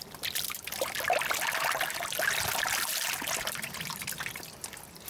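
A bucket of thick gunge pouring over a person's head, splattering and dribbling off. It builds up about half a second in and thins out near the end.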